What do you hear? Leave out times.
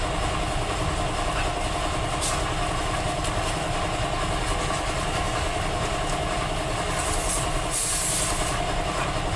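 Steady machine hum with a constant tone.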